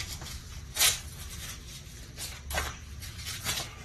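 Paper dollar bills and clear plastic sleeves rustling in short bursts as cash is handled, about five times, the loudest about a second in, over a steady low rumble.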